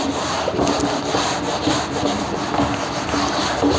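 A felt board duster rubbing across a whiteboard to erase marker writing, in a series of soft, short wiping strokes.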